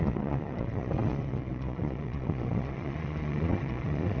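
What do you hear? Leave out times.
Vehicle engine running at a steady speed while travelling along a road, with wind noise on the microphone.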